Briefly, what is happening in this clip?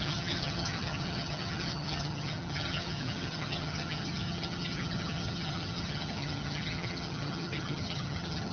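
Water running steadily from a tap at the base of a stainless steel water tank.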